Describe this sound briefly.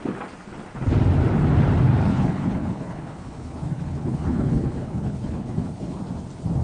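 Thunder with rain.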